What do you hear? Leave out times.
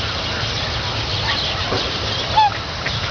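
Waterfowl calling over steady low background noise.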